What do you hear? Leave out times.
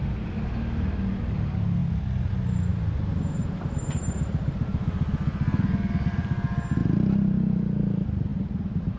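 Street ambience: a steady low rumble of road traffic.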